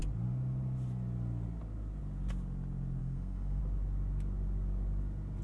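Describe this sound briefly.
A Nissan Altima's 2.5-litre four-cylinder engine starting by push button. After a few faint clicks.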